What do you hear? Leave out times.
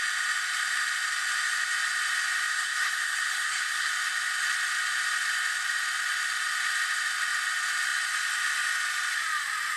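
ORCA Blitreme 3 brushless RC motor running at full throttle, about 22,000 rpm, spinning a load motor through a 31-tooth pinion and spur gear: a loud, steady high-pitched whine of motor and gear mesh.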